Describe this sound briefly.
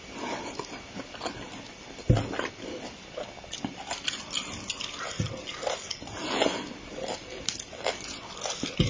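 A person eating rice and chicken by hand, chewing with the mouth close to the microphone: irregular wet smacks and short clicks, soft and uneven.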